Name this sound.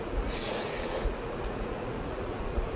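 breath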